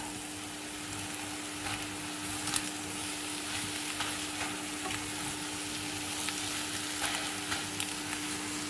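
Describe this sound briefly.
Shrimp and scrambled egg sizzling in oil in a frying pan while a slotted spatula stirs them, with a few sharp taps and scrapes of the spatula against the pan. A steady low hum runs underneath.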